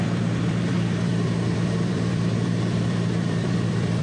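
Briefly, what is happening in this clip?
A small plane's engine and propeller running at a steady, loud drone in flight, heard inside the cabin.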